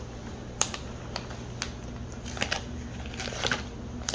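Scissors snipping into a plastic blind-bag pack, with the packaging crinkling as it is handled: irregular sharp snips and crackles that come thicker toward the end.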